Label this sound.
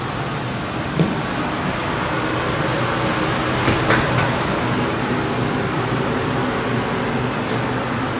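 background noise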